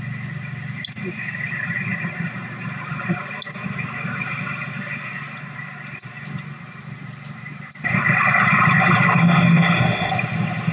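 Northern cardinal giving short, sharp, high chip notes, one every second or two, over a faint low hum. About eight seconds in, a louder steady outdoor background noise comes in under the chips.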